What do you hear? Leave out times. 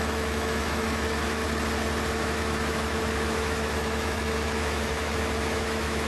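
Volvo diesel engine of a GSW 280 diesel generator set running at a constant speed under a load test: a loud, even drone with steady held tones and no change in speed.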